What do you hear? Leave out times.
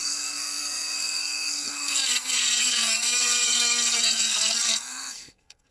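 Handheld rotary tool with a thin cut-off disc cutting into the plastic housing of a cordless vacuum cleaner.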